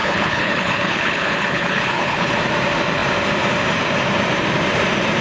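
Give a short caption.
An A-10 Thunderbolt II's two General Electric TF34 turbofan engines running at taxi power: a steady jet rush with a high whine.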